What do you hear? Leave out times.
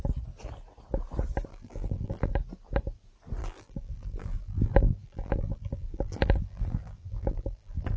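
A hiker's irregular footfalls and scuffs on a rocky, brush-covered mountain trail, mixed with bumps and rubbing on the handheld camera and gear: a steady string of dull knocks with no regular rhythm.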